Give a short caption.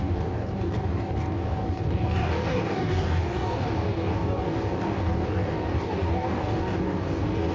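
Steady drone of a diesel-electric locomotive running, heard from inside its cab.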